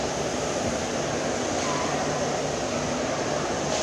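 Steady din of a large, crowded hall: an even hiss with a faint murmur of distant voices underneath.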